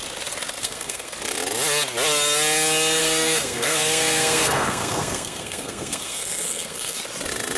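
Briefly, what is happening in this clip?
Motocross dirt bike engine at race pace, heard from the bike itself: the revs climb hard several times and drop away between, as the rider goes on and off the throttle through the corners and straights.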